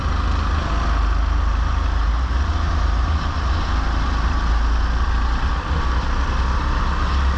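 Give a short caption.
Go-kart engine running steadily at racing speed, heard on board the kart, with a strong, constant low rumble.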